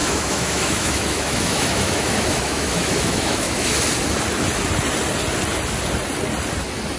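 Ocean surf washing over and around rocks along the shore, a steady rush that swells briefly about four seconds in, with wind buffeting the microphone.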